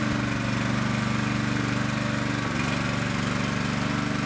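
Small engine of a motorized tracked wheelbarrow running steadily, with a fast, even pulse.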